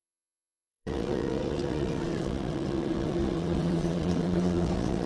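Boeing 737-800's CFM56 turbofan engines at taxi power, heard from inside the cabin as a steady hum over a low rumble. It starts suddenly about a second in.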